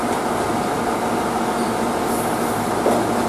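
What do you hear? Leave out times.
A KiHa 110 series diesel railcar pulling into a station platform: its diesel engine runs steadily under the wheel and rail noise as it rolls past and slows to a stop.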